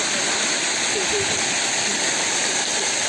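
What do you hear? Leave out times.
Water spilling over a small concrete check dam and running over rock, a steady even rush. The flow is thin after a few days without rain.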